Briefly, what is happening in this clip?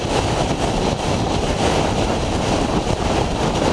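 Honda VFR800X Crossrunner motorcycle riding at a steady cruising pace: a loud, steady rush of wind buffeting the camera microphone over the bike's V4 engine and tyre noise, with no revving or gear changes.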